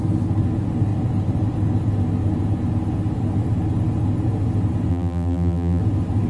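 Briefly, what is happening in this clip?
A steady low mechanical hum that does not change, with a few faint ticks.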